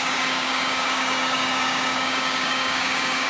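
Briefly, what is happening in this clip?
Drill Master heat gun running steadily, its fan blowing hot air with an even hum and hiss, held over wax-coated canvas to melt the wax into the fabric.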